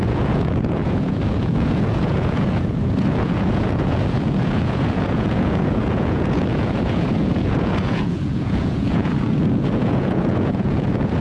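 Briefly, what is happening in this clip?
Skydiving freefall wind rushing over the camera microphone, a loud steady roar of air buffeting the mic.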